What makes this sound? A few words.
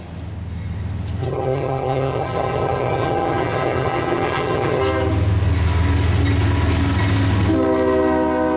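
train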